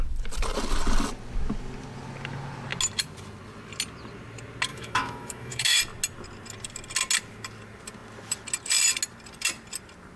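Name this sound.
c-clamp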